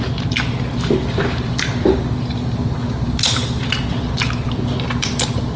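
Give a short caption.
Close-up, faint chewing of lobster meat with the mouth closed.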